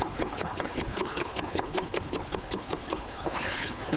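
Cleaver chopping a young mango into thin slices on a wooden cutting board, even knocks about five a second, stopping about three seconds in; then a short scrape as the slices are swept off the board.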